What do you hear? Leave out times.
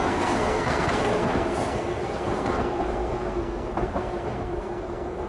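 Electric multiple unit passing and pulling away.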